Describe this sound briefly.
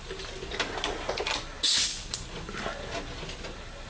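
Scattered light clicks and knocks of hands at work around a compressed-air-driven model steam engine that is not yet running.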